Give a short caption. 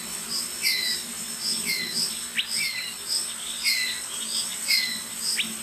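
Minivet calls.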